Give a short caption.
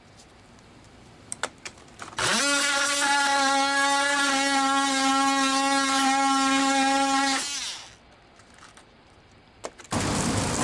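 Oscillating multi-tool cutting into the edge of a fiberglass-skinned honeycomb panel, running with a steady buzz.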